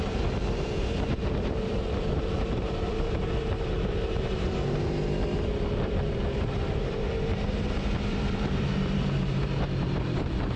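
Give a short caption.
Aprilia Tuono V4's V4 engine with a Gabro Stage 3 tune, on the road under way. It holds steady revs, settles to a lower note.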